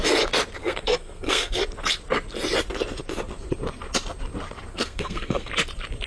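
Close-miked eating sounds: biting into and chewing soft braised meat, with a dense run of wet smacks and clicks.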